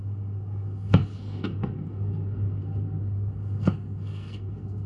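Knife slicing a skinless Spanish mackerel fillet into strips on a plastic cutting board, the blade knocking sharply on the board about a second in and again near the four-second mark, with lighter taps in between. A low steady hum runs underneath.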